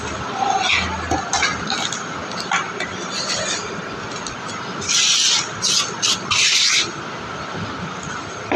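Dry soil being tipped and scraped out of a shallow pot saucer onto a wooden board by hand: scratchy rustling and scraping in two short spells around the middle. Near the end come two sharp knocks on the board.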